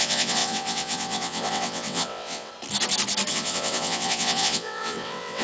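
A grinding stone rubbed in rapid back-and-forth strokes over the jinoko lacquer ground on a bamboo spoon's bowl, a dry gritty scraping that eases briefly about two and a half seconds in.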